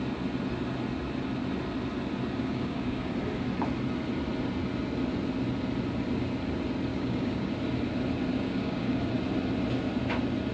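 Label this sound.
aquarium pump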